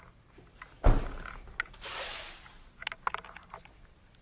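A heavy thump about a second in, then a brief rustling scrape and a few light clicks and knocks: handling noise as the camera and its holder move into a car's driver's seat.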